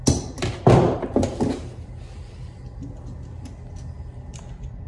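A quick run of hard knocks and clatter from metal carburetor parts and tools on a workbench, lasting about a second and a half, with the loudest knock about a second in.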